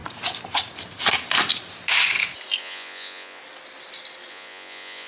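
A plastic jug is handled with a series of light clicks and knocks. From about two and a half seconds in, cleaning solution pours from the jug into an enamel roasting pan with a steady hissing splash as it foams up, easing off slowly.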